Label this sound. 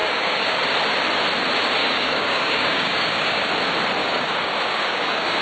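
water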